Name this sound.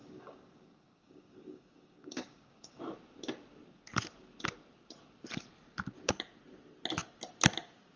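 computer mouse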